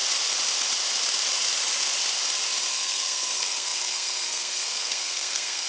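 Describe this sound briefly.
Flexwing microlight trike in flight, heard from on board: the engine and propeller whine under a steady rush of wind.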